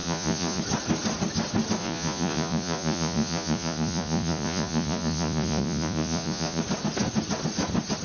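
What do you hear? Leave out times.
GWR 52xx-class 2-8-0 tank steam locomotive running under steam, heard close up from its cab: a quick, steady beat of exhaust chuffs mixed with the clatter of wheels over the rails and a constant hiss.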